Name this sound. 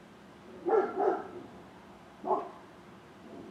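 dog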